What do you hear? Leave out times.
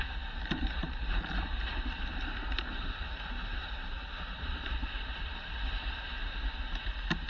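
Dog sled gliding over a packed snow trail: a steady hiss and rumble of the runners, with wind buffeting the microphone and a few sharp knocks as the sled hits bumps.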